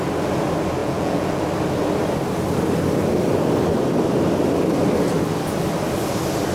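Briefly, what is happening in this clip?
ThyssenKrupp high-speed traction elevator car setting off and travelling.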